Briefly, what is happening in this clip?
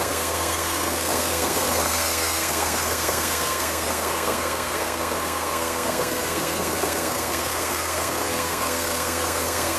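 Outboard motor running at a steady speed, under a constant rush of wind and water on a moving boat.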